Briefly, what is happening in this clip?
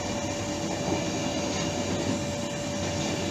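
Train running along the track, heard from inside the driver's cab, with a steady hum under the running noise.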